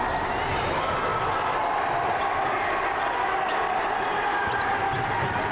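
A basketball dribbled on a hardwood gym court, over steady crowd noise and chatter.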